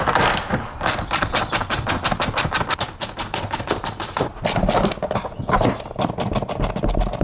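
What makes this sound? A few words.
ratchet wrench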